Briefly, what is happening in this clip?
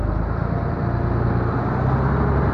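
Fishing boat's engine running as the boat gets under way, a low drone that grows steadily louder.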